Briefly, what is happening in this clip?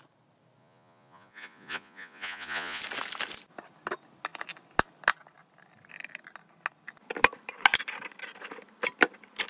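Hands handling food packaging and plastic storage tubs: a foil bag of dry hamster food crinkling, the mix pouring into a plastic tub, and many small clicks and taps of plastic containers and lids.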